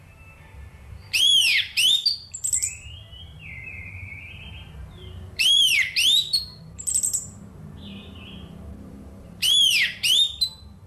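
Orange-headed thrush (anis merah) singing in three loud phrases about four seconds apart. Each phrase is a pair of arched whistles that rise and fall, followed by a few quick short notes, with quieter scratchy notes in between.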